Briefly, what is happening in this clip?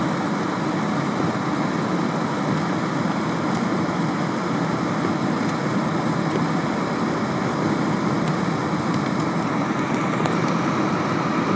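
Rain and wet-road noise heard inside a moving car's cabin.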